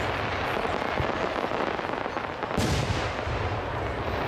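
Aerial fireworks shells bursting: dense crackling all through, with one sharp, loud boom about two and a half seconds in over a low rumble.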